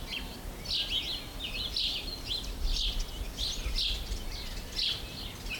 Sound effects > Animals
250427-15h49 Gergueil Bird
Subject : A bird in Gergueil Date YMD : 2025 04 27 15h49 Location : Gergueil France. Hardware : Zoom H5 stock XY capsule. Weather : Processing : Trimmed and Normalized in Audacity.
2025, Ambience, April, bird, Gergueil, H5, Outdoor, Rural, Spring, Village, XY, Zoom